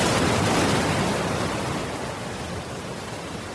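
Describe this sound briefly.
Ocean surf breaking against a seawall.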